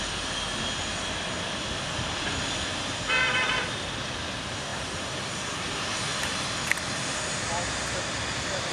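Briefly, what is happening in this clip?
ATR-72 turboprop engine starting up.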